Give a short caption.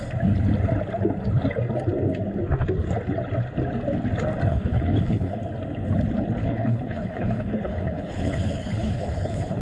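Underwater sound through a camera housing on a scuba dive.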